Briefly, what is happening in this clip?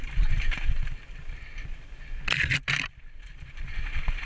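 Mountain bike rolling down a rough dirt trail: an uneven rumble with rattles from the tyres and bike over the ground.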